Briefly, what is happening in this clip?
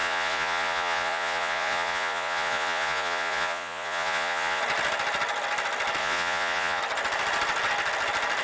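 Milling machine with an end mill cutting the metal hub of a wagon wheel, a loud, steady metal-cutting noise as the cutter is walked around to enlarge the centre bore.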